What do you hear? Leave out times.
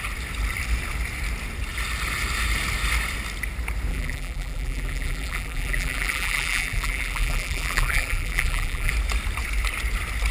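Water sloshing and splashing around a sea kayak paddled through wind-driven chop, over a low wind rumble on the microphone.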